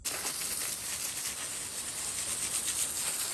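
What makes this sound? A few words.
garden hose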